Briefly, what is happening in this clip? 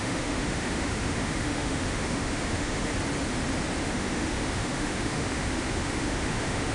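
Wind rush and propeller drone of a small RC aircraft in flight, picked up by its onboard camera: a steady loud hiss with a low hum under it.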